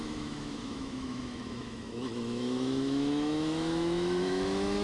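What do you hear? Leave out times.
2003 Honda CB600F Hornet's inline-four engine through a Mivv X-cone exhaust, revs climbing steadily under throttle.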